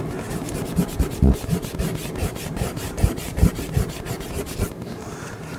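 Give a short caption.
A white eraser rubbed quickly back and forth on drawing paper held on a clipboard, rubbing out pencil lines.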